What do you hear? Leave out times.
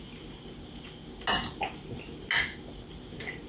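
A metal fork clinking against a ceramic plate while potato salad is eaten: about seven sharp, irregularly spaced clinks.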